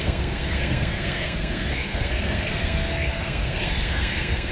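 Outdoor ambience: a steady low rumble and hiss, with short, high chirps repeating irregularly about twice a second from a small bird or insect.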